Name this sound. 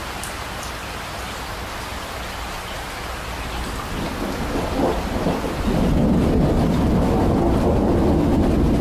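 thunderstorm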